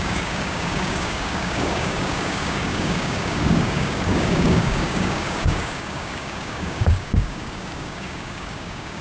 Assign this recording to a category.
Soundscapes > Nature